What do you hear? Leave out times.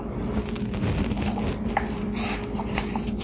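A hardcover picture book being handled and a page turned: brief paper swishes and a few soft knocks and clicks, over a steady low hum.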